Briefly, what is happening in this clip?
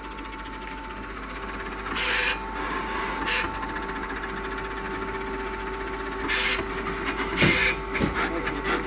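Graphtec CE6000-40 Plus cutting plotter contour-cutting printed sticker sheet.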